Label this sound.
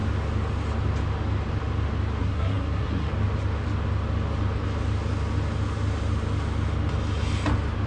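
spray gun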